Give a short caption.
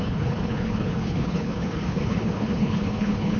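Car engine and tyre noise heard from inside the cabin: a steady low hum while driving slowly.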